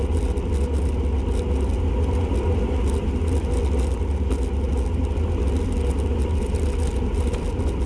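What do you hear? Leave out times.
Wind buffeting the microphone of a bicycle-mounted camera on a long, fast downhill coast: a loud, constant low rumble.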